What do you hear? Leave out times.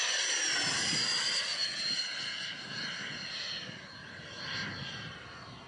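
Large foam RC F-16 model jet, electric ducted fan powered, making a fast pass overhead.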